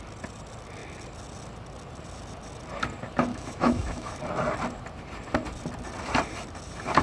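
Irregular soft taps and rustles, starting about three seconds in, from a gloved hand shifting its grip on a handheld clamp meter.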